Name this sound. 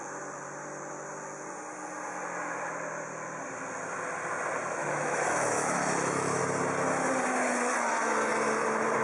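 motorcycle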